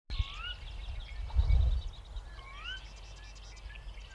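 Birds calling outdoors: a clear rising whistled note, repeated three times about two seconds apart, over many faint high chirps. A low rumble swells briefly early on.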